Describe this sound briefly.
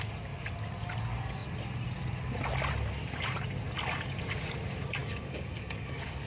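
Hands sloshing and splashing in shallow muddy water, in short scattered splashes over a low steady rumble.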